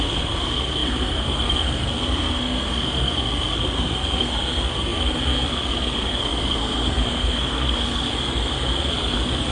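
Vertical wind tunnel running at flying speed: a steady, unbroken rush of air from its fans, with a constant high hiss on top.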